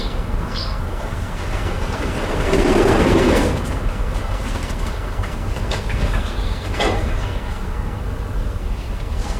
mooste, estonia, pidgeons in a abandoned farm building
Põlvamaa, Estonia, 23 April